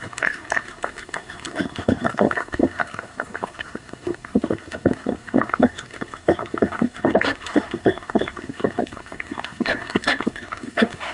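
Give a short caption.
Bichon Frise eating from a ceramic bowl.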